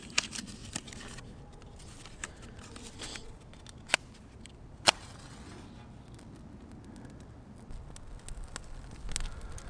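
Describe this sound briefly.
Dry leaves and twigs being handled, snapped and laid in a steel fire ring.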